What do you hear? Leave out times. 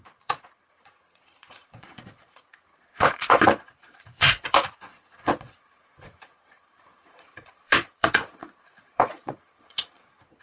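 Bosch PWS 850-125 angle grinder being taken apart by hand: irregular clicks, knocks and rattles of its plastic housing and metal motor parts, with quiet gaps between.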